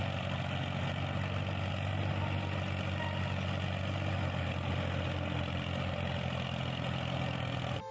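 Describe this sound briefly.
A large vehicle's engine running steadily.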